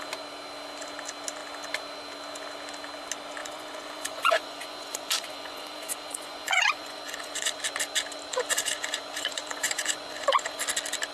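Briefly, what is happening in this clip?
Hex key turning and tightening the screws that hold an all-in-one computer's metal stand: light metal clicks and ticks, with a few short squeaks.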